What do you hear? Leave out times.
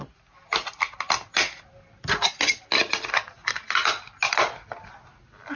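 Sharp plastic clicks and snaps in irregular clusters from a TV remote being handled as batteries are fitted and its battery cover slid into place.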